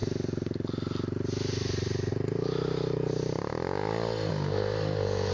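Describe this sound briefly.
Honda Grom's small single-cylinder engine running and being revved as the bike pulls away across sand.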